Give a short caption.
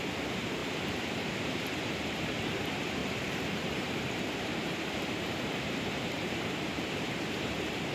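Steady rush of a fast-flowing river running over shallow riffles, an even noise with no breaks.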